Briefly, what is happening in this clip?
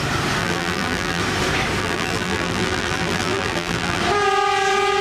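St. Kitts Scenic Railway train running along the track with a steady rumble of engine and wheels.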